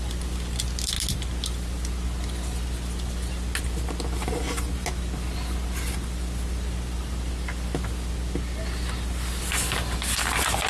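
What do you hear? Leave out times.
Plastic leg parts of a Master Grade Gundam AGE-2 model kit clicking and snapping as they are handled and pressed together.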